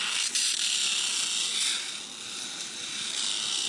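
Small 12-volt DC motor spinning an abrasive grinding wheel as the edge of a perforated circuit board is pressed against it: a steady high grinding whine, rougher and more uneven in the first second or two.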